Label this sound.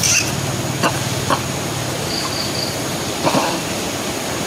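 baby monkey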